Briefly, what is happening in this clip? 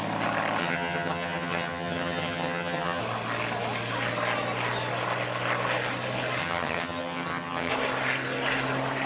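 Hawker Hurricane's Rolls-Royce Merlin V12 engine and propeller as the fighter flies a display pass.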